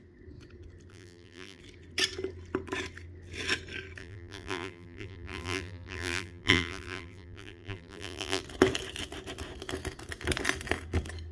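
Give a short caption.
Steel knife and fork cutting through crunchy roast pork skin on a ceramic plate: crackling crunches and sharp clinks of metal against the plate.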